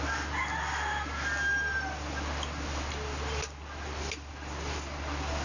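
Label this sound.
rooster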